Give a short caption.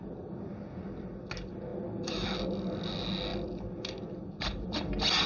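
A drill turns the bolt of a homemade rivet-nut setting tool, pulling the rivet nut tight so that it collapses into the steel bracket.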